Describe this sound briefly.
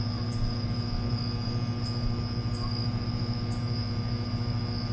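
Microwave oven running with a pen inside: a steady electrical hum, with faint regular ticking.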